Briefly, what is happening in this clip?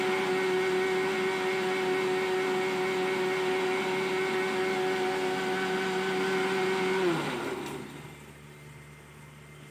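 Electric mixer grinder grinding coconut with pepper and cumin in its steel jar.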